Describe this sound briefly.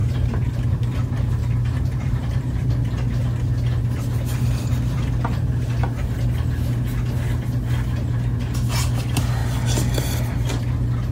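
Howard Miller Stafford battery-operated quartz mantel clock ticking faintly over a steady low hum.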